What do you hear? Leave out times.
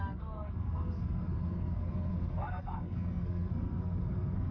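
Car interior noise while driving on a wet road in rain: a steady low engine and tyre drone.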